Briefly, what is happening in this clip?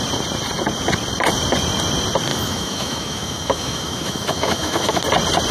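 Blade scraping and shaving bark off a green wooden pole in short, irregular strokes, with pauses between bursts of strokes.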